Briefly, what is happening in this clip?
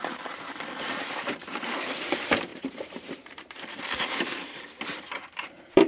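Hands handling packaging: a cardboard box sleeve sliding off and a styrofoam insert shifting among packing peanuts, a continuous rustling and scraping. A few sharp knocks.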